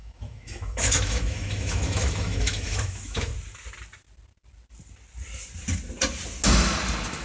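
Elevator car doors sliding open with a rattling run of noise lasting a few seconds. Near the end a hand pushes open the manual landing door, with a sharp latch click and then a louder knock.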